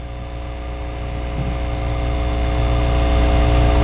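A low steady hum with several faint held tones above it, slowly growing louder.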